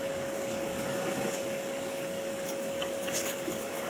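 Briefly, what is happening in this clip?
A steady electrical hum holding one constant tone.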